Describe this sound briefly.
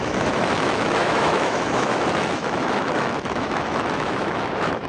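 Boeing 737-700 airliner's CFM56-7B jet engines on final approach, passing low overhead with landing gear down.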